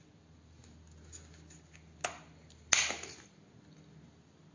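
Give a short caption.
Small plastic wax-melt pot being handled and its snap-on lid pulled off: a few sharp plastic clicks.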